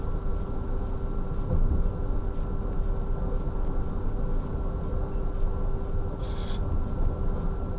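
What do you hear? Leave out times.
Steady low rumble of a DB Class 628 diesel railcar heard from the cab as it rolls slowly into a station.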